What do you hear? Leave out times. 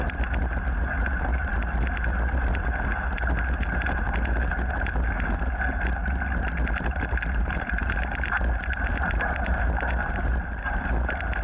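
Steady rumbling noise of a mountain bike rolling along a dirt and gravel trail: knobby tyres on the dirt and the bike's rattle, blended with wind buffeting the camera microphone.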